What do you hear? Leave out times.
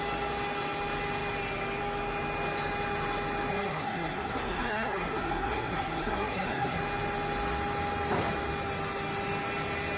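Sawmill's five-foot circular head saw running with a steady whine and noise as the carriage feeds a large log through it, with a few sharp knocks along the way.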